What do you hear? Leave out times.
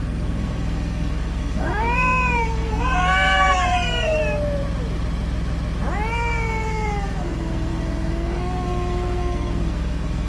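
Two street cats yowling at each other in a territorial standoff: a string of long, wavering howls that rise and fall in pitch.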